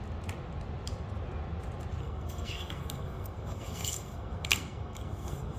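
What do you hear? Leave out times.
3D-printed plastic folding yardstick being unfolded by hand: its print-in-place hinged segments click and clatter.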